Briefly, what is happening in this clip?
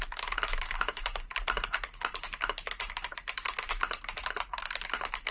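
Typing on a GMMK Pro mechanical keyboard fitted with Novelkeys Cream linear switches lubed with Krytox 205g0 on a polycarbonate plate, with Durock stabilizers.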